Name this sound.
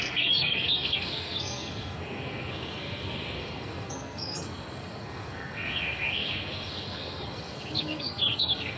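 bird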